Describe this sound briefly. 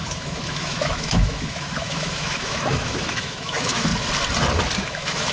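Sea water lapping and sloshing against the hull of a small drifting boat, with irregular low thumps.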